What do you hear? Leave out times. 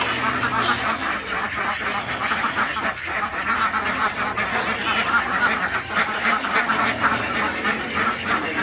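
A flock of laying ducks quacking continuously, many overlapping calls at a steady level.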